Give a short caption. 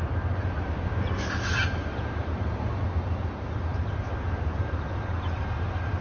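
EL-class diesel locomotives EL56 and EL60 approaching slowly at the head of a rail train, their engines running with a steady low rumble.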